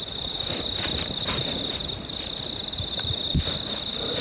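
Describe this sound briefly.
Crickets trilling in a steady, high-pitched night chorus.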